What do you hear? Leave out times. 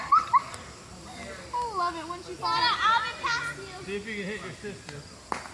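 Children's voices laughing and squealing in short bursts.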